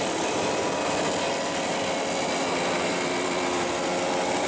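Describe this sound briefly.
A procession of vintage two-stroke mopeds passing in a steady stream, many small engines buzzing at once at different pitches, with some notes rising and falling as riders work the throttle.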